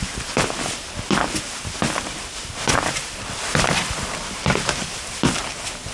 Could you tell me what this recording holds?
Sound effects > Human sounds and actions
Footsteps, Slow Walk to Run
The Sound of Footsteps on a Wood, Laminate Floor, going from a Slow Walk to a Light Run. Recorded with a ZOOM H6 and a Sennheiser MKE 600 Shotgun Microphone. Go Create!!!
footsteps, running